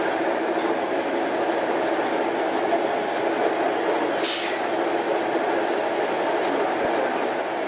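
KiHa 110 series diesel railcar idling while stopped, a steady engine drone. A short, sharp hiss of air cuts in about halfway through.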